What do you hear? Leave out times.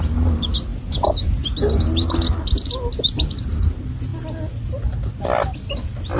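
Newly hatched chicks peeping over and over in quick high notes while a mother hen clucks low among them.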